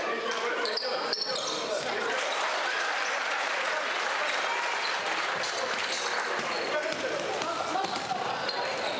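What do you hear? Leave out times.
Basketball game in a hall: a loud crowd shouting, with a basketball bouncing on the court.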